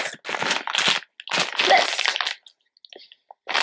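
Plastic snack packaging crinkling and rustling as it is picked up and handled, in a run of bursts, then a short pause, then another brief rustle near the end.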